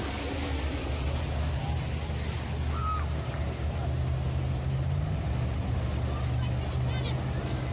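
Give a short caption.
Steady rush of an artificial waterfall splashing into a pond.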